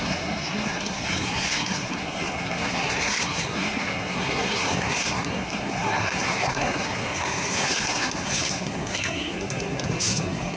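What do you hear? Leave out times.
Water sloshing and dripping as a wet cast net is hauled in by hand through shallow water.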